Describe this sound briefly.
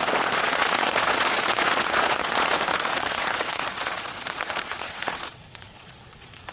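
Rain falling on an open umbrella overhead.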